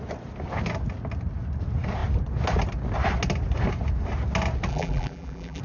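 Towel rubbing over a rubber car floor mat: soft, irregular scuffing with a few sharp clicks, the two clearest about three and nearly four and a half seconds in.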